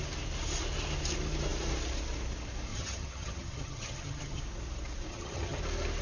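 A person eating by hand, with chewing and mouth sounds and a few short, sharp clicks, over a steady low rumble.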